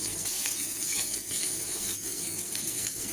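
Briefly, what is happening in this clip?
Steady sizzling hiss of spiral pasta frying in a cast-iron skillet, with a few faint scrapes of a plastic spatula stirring it through the pan.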